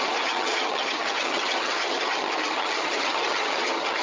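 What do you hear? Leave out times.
Horizontal flow-wrap packaging machine running steadily as it wraps cookies: a continuous mechanical whir with dense, rapid clicking.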